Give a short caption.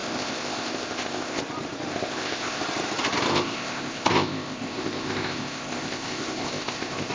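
Antique Harley-Davidson motorcycle engines idling steadily, with voices of people standing around.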